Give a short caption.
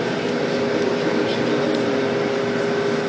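Tour bus engine running as the bus rolls slowly forward, heard from inside the cabin as a steady hum with a few held tones.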